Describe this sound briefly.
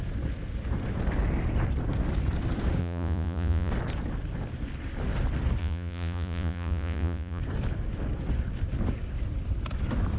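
Wind buffeting the microphone of a camera on a cross-country mountain bike ridden along a rocky dirt trail, with tyre noise and frequent short rattles and clicks from the bike over the rough ground.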